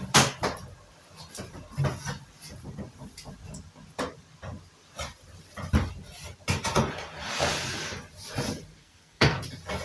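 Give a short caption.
Irregular knocks, clicks and scrapes of a homemade pool table being handled and set up by hand.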